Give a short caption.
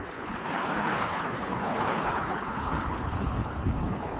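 Airbus A380 on final approach.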